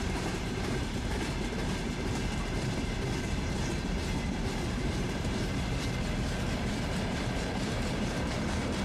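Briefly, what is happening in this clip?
Freight wagons (tank containers, boxcars and tank cars) rolling past close by, their wheels clicking over the rail joints in a steady clickety-clack.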